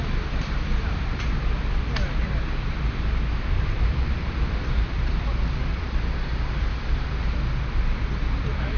榮星花園公園, Zhongshan District - Chess and Traffic Sound
Old man playing chess and Dialogue among the elderly, Traffic Sound, Binaural recordings, Zoom H4n+ Soundman OKM II